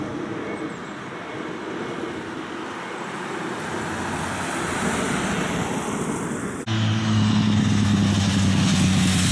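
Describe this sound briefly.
Motor vehicles passing on a road.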